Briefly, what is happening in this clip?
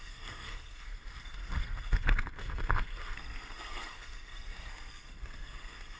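Snowboard sliding and carving down hard, icy snow: a steady scraping hiss of the board's edges.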